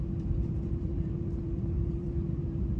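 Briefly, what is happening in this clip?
Airbus A319 cabin noise heard from inside the cabin.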